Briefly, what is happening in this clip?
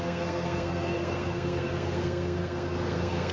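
Coaster diesel commuter train pulling slowly out of the station: a steady low drone with a few held tones over a constant rolling rumble.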